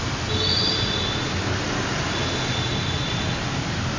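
Steady street traffic noise with a brief high-pitched squeal about half a second in and a fainter high tone a couple of seconds later.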